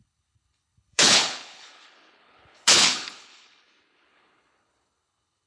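Two single shots from a Mossberg MMR Pro AR-15 rifle in .223 Rem/5.56 NATO, fired about a second and a half apart, each a sharp crack followed by an echo fading over about a second.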